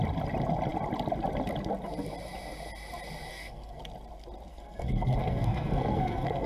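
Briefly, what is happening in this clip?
Scuba diver's breathing heard underwater.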